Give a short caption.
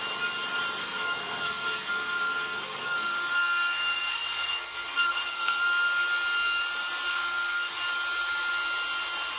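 Kress router spindle on a Stäubli TX60 robot arm running with a steady high whine while milling into a block, the cutter grinding through the material.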